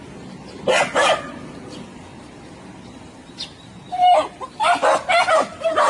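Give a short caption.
Small fluffy white dog barking.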